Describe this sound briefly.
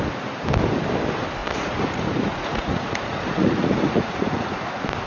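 A small hatchback car manoeuvring slowly into a parking space at low engine revs. Irregular crackles and knocks from wind on the microphone run over it.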